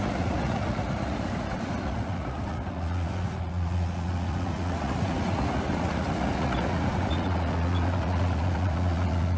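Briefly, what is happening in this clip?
Heavy diesel earthmoving machinery running.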